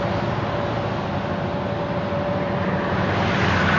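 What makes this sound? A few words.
traffic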